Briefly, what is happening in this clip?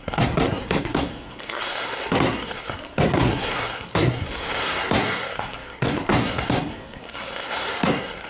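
Aerial firework shells bursting in quick succession: sharp bangs with a hissing haze between them.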